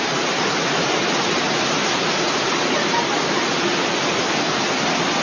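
Torrent of muddy floodwater rushing through a street: a loud, steady, unbroken rush of water.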